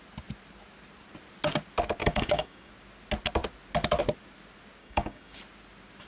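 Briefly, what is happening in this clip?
Typing on a computer keyboard.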